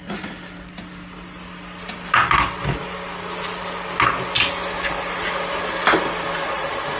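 A few sharp clicks and light clatters as a circuit board and hand tools are handled and set down on a stone worktop, in clusters about two and four seconds in, under a faint steady hum.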